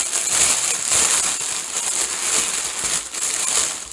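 Clear plastic wrapping crinkling irregularly as hands handle a wrapped bundle of ziplock bags of diamond-painting drills, dipping briefly near the end.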